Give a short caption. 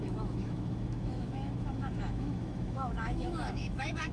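Steady low road and engine noise inside a moving car's cabin, with people talking over it at times.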